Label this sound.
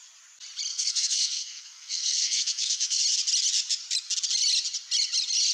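bird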